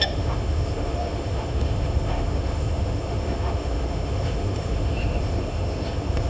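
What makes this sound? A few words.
lapwing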